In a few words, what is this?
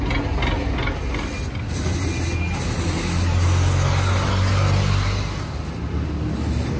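machinery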